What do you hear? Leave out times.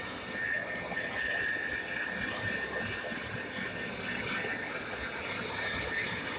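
TRESemmé Salon Smooth Professional hair dryer running steadily: a constant rushing hiss of air with a thin steady whine, swelling and easing a little as it is moved around the head.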